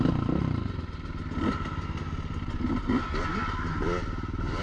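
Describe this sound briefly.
Avantis 250 enduro motorcycle engine revving up and down over and over as the bike is ridden through mud and rough forest ground, heard close up from the handlebars, with some clatter from the bike.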